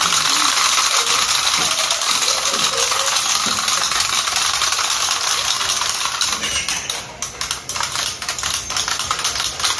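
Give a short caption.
A group of plastic wind-up toy parrots hopping together on a hard tile floor: a dense, fast rattle of clicking clockwork and tapping plastic feet.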